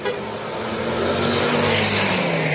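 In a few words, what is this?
bus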